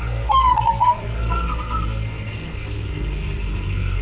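Zebra dove (perkutut) cooing: about half a second in, a loud phrase of one rising note and then a quick staccato run of notes. A fainter, shorter phrase follows about a second later, and another loud phrase begins right at the end, over a steady low hum.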